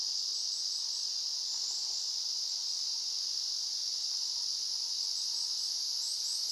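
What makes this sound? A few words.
insects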